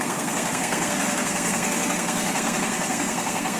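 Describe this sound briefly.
Mobile rice mill running steadily, its engine driving the belt-driven rice huller.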